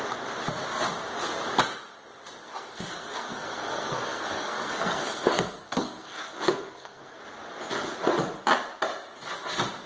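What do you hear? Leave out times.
Long-handled flooring pry bar (Burke bar) levering stapled particle-board underlayment off the subfloor.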